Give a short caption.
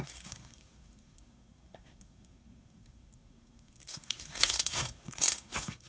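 White glue slushie slime packed with hard plastic slushy beads, stretched and squeezed by hand.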